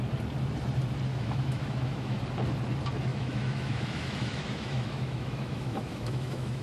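A car's engine and road noise heard inside the cabin while driving: a steady low hum under an even rush of noise, with a few faint clicks.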